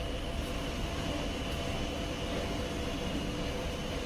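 Steady hum of a Tyne and Wear Metrocar standing at an underground platform with its doors open, a low rumble under a few faint steady tones.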